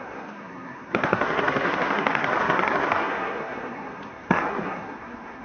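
A long burst of rapid automatic gunfire begins about a second in and dies away over the next few seconds. A single sharp shot follows near the end and fades out.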